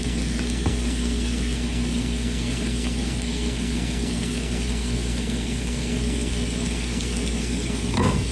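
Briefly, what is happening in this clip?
Meat frying in garlic butter on a Blackstone 22-inch E-Series electric griddle, with a steady sizzle.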